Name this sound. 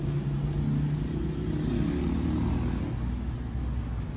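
vehicle engine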